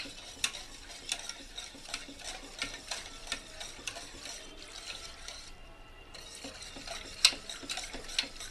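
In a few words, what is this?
stirring spoon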